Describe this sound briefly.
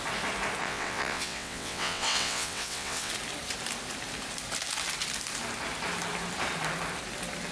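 Pot of budaejjigae (Korean sausage stew) boiling hard on a tabletop gas burner: a steady bubbling, sizzling hiss with a few sharper pops.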